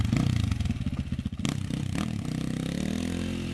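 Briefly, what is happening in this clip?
Dirt bike engine revving as the bike takes off and rides away, the revs rising and falling over and over.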